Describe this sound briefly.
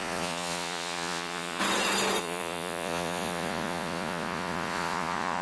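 Canadian Pacific freight train rolling past, its cars and wheels running steadily on the rails.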